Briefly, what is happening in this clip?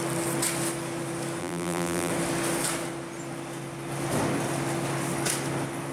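Cement bag-loading belt conveyor and packing-plant machinery running with a steady drone of several low hum tones, with scattered sharp knocks as bags come off the belt and are dropped onto the stack.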